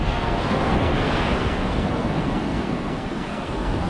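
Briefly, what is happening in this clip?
Ocean surf breaking and washing up the sand in foamy sheets, swelling and easing with each wave, with wind buffeting the microphone as a low rumble.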